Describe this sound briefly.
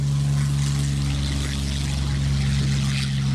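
Piston-engined World War II fighters running on the runway.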